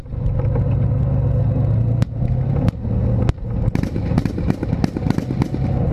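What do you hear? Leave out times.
Tank engine running with a loud, steady low drone, close to the camera on the tank's hull.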